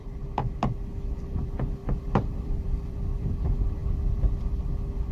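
Several sharp taps and clicks, two close together about half a second in and a few more around one and a half to two and a half seconds in, the last the loudest, over a steady faint hum and a low outdoor rumble.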